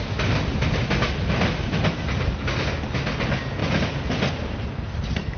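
Autorack freight cars rolling past on the rails: a steady low rumble with irregular sharp clicks of the wheels over the rail joints.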